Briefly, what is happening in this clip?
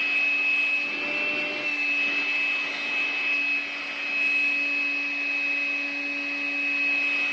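Vacuum cleaner running steadily, its wand nozzle being drawn over a cat's fur, with a steady whine over the rush of suction.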